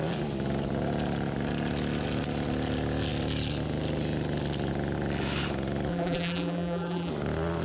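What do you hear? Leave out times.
Echo SRM-225 string trimmer's small two-stroke engine running at cutting speed as the line cuts grass.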